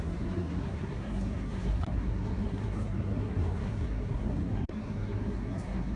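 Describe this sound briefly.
Engine and road noise inside a moving city bus: a steady low rumble with a constant hum.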